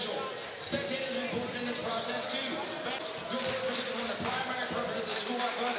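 Basketballs bouncing on a hardwood gym floor in repeated thuds, under a steady hubbub of people talking in a large echoing gym.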